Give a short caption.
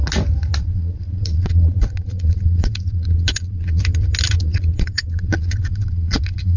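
Utility knife blade cutting and prying through the thin aluminium of a soda can bottom, giving many irregular sharp clicks and scrapes of metal. A steady low hum runs underneath.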